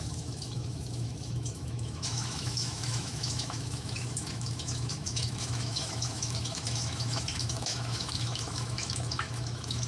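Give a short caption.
Marinated chicken wings deep-frying in hot oil in a wok, sizzling steadily.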